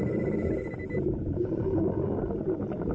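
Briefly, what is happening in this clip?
Underwater sound of a diver.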